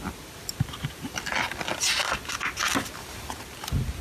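Page of a picture book being turned by hand: a faint flurry of paper rustles and crinkles, ending in a soft low thud as the page settles.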